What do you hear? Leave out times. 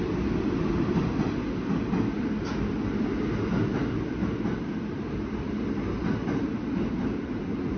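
R46 subway train pulling out of the station and running along the platform.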